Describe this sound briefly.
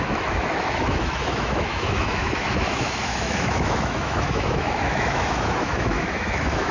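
Wind buffeting the microphone on the open top deck of a moving sightseeing bus, a steady loud rumble with road and traffic noise beneath it.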